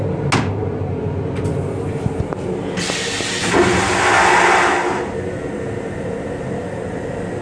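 M8 railcar toilet flushing: a hissing rush starts about two and a half seconds in, a thump follows as it opens to the bowl, and a loud whoosh of about a second and a half fades out, with a short hiss again near the end. Under it the railcar's steady running rumble, and a single knock just under half a second in.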